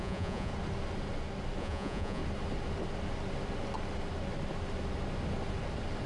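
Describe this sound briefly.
Steady cockpit noise of an Airbus A320 on the ground with its engines at idle during taxi: a low rumble under an even rushing hiss, with a faint steady hum.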